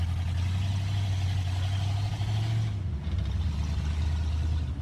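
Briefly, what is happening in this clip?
Off-road vehicle engines running, the revs rising and falling several times as the throttle is worked on a climb.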